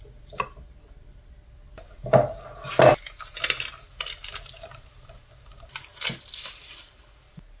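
Potato ricer being loaded and pressed: two sharp knocks as it is handled, about two and three seconds in, then soft squishing and crackling as cooked food is forced through its holes.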